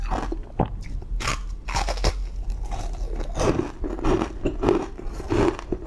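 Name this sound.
ice chewing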